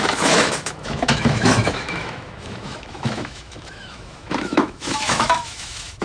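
A string of loud crashes and clatters in separate bursts, like household objects being knocked about and thrown in a hurry.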